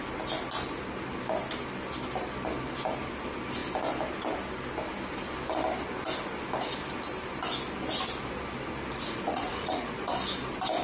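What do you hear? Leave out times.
Metal fork clinking and scraping against a plate and a stainless steel dog bowl as food is scraped off the plate into the bowl.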